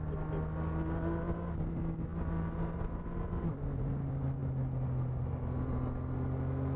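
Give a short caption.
Motorcycle engine running at highway speed under wind and road noise.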